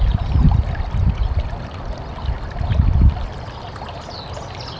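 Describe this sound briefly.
Shallow mountain stream trickling and burbling over rocks, a steady rush of water. Low rumbling gusts.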